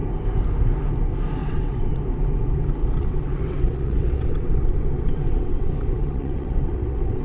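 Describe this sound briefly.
Steady low outdoor rumble with no distinct events, only small rises and falls in level.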